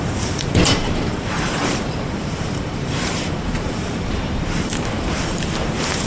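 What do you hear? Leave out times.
Gritty sand-cement mix being crumbled and pushed around by hand: a steady rough rustle and scrape of grit.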